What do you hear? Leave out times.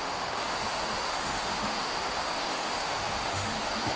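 Outdoor ambience: insects trilling steadily in a high band over a soft even hiss.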